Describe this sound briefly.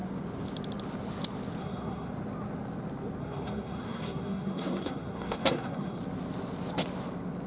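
A steady low engine hum runs underneath a few sharp clicks and taps from handling a horse mackerel in a plastic fish grip on the pavement.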